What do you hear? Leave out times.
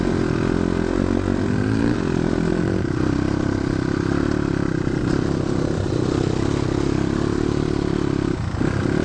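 Dirt bike engine running under a rider, its pitch rising and falling with the throttle.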